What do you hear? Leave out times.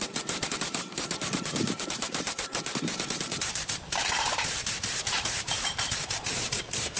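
Compressed-air paint spray gun hissing as paint is sprayed onto metal machine parts, the hiss broken by many brief gaps.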